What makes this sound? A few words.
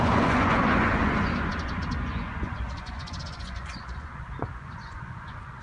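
vehicle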